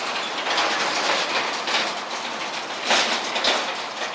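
Loud steady rushing and rattling street noise, with two sharp clanks a little past three seconds in, about half a second apart.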